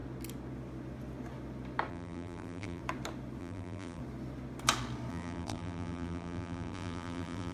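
Steady low mechanical hum like a small fan running, growing a little stronger and pulsing after about five seconds. A few sharp clicks and taps sound over it, the loudest about five seconds in.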